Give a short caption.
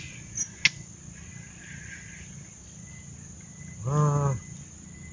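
Insects calling.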